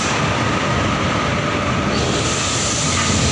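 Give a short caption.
Indian Railways goods train running past the platform, hauled by two electric locomotives.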